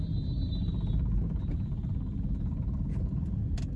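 Steady low road and engine rumble inside a moving car's cabin. A faint high whine fades out about a second in, and there is a single click near the end.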